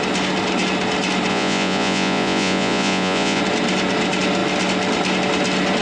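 Bosch stand mixer running, its whisk attachment beating the mixture in the clear bowl: a steady motor hum with regular clicking from the drive.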